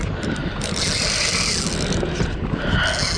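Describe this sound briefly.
Spinning reel working against a hooked yellowtail kingfish.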